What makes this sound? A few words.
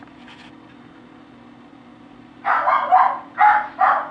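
dog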